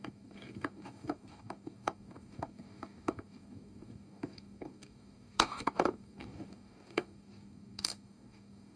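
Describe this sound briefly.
Small plastic clicks and snaps of a car key fob's shell being handled and pried apart by hand.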